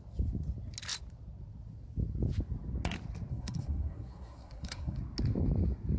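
Wind rumbling on the microphone, with camera handling noise and a few scattered sharp clicks.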